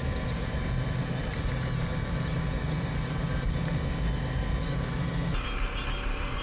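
An engine running steadily aboard a bowfishing boat, a low even hum with hiss over it. A little over two-thirds of the way through, the sound changes abruptly and the hum and hiss largely drop away.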